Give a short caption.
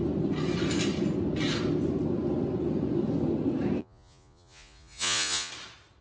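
Gloved hands scraping and brushing a freshly forged steel scroll on a steel work table over a loud, steady shop roar, with a couple of louder scrapes.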